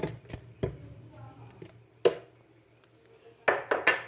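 Pieces of chopped apple dropping into a plastic blender jar: a scatter of light knocks, the sharpest a little over two seconds in and two more close together near the end.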